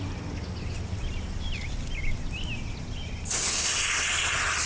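A sudden steady hiss, like water spraying, starts about three and a half seconds in over a faint low rumble. A few faint high chirps come before it.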